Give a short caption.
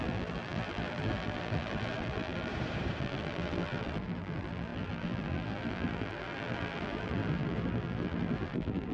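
Wind rushing over the microphone of a camera mounted on the outside of a moving pickup truck, with tyre and road noise underneath.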